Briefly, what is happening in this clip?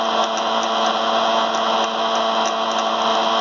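Electric motor of a homemade magnet-and-coil generator rig spinning its propeller, running steadily with a constant hum over a whirring rattle. With the coil's output short-circuited for a load test, the pitch holds steady and the motor does not slow.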